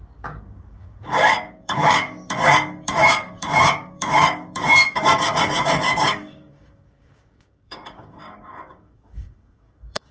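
A hand file worked back and forth on a metal fitting of a pottery-wheel frame: about eight loud strokes at a steady pace, running together near the end, then a few lighter strokes and a single sharp click.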